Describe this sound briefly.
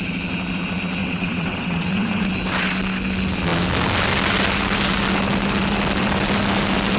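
Quadcopter's electric motors and propellers humming steadily at one pitch, heard from the camera on board.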